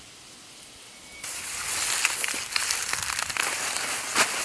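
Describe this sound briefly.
Leaves rustling and crackling, with sharp snaps, as a gloved hand grips a leafy vegetable plant and pulls it up by the roots from the soil.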